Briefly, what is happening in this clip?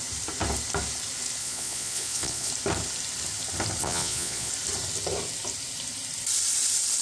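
A few knocks over a low background.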